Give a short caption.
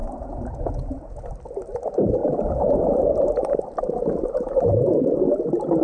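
Muffled underwater sound from a submerged camera: water sloshing and gurgling around it, dull.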